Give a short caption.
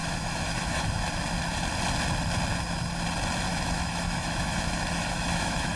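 Motorcycle cruising at a steady speed on the open road: a steady engine drone holding one pitch under constant wind rush over the microphone.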